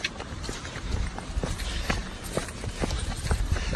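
Footsteps on a paved street, about two steps a second, heard through a handheld phone with low handling rumble.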